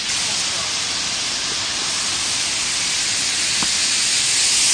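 Waterfall cascading over rocks: a steady rush of falling water, with no break or change.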